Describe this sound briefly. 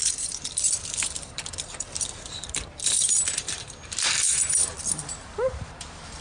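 A bunch of keys jangling, with sharp metallic clicks as a key is worked into the cylinder of a lever-handle door lock that is not that key's own lock.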